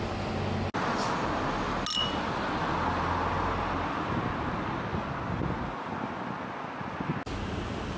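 Two drinking glasses clinked together once in a toast about one and a half seconds in, a short bright ring, over steady background noise.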